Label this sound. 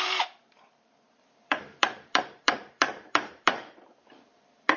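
drill and hammer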